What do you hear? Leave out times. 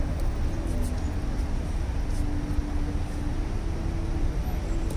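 Steady low rumble of outdoor city traffic, with no single sound standing out.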